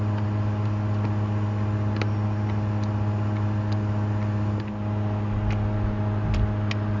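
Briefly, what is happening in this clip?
A steady low machine hum.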